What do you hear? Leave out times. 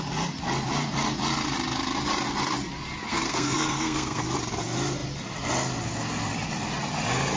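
Monster truck engine revving hard, its pitch rising and falling repeatedly as the throttle is worked through freestyle moves.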